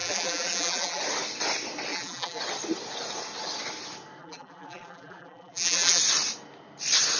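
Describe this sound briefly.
Aerosol can of hairspray spraying.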